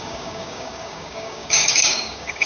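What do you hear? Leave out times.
Clothes hangers clicking and scraping along a chrome clothing-rack rail as dresses are pushed aside and pulled out: a dozen or so sharp irregular clinks with short quiet gaps between.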